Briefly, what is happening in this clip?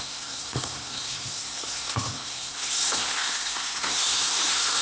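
Chuck roast searing in a hot cast iron skillet: a steady sizzle of meat and fat, the hard sear that shows the meat was patted dry.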